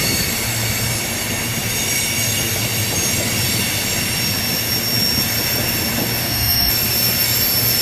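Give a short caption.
Freight train of tank cars rolling past, its steel wheels squealing against the rails in steady, high, slightly wavering tones over the running noise of the train.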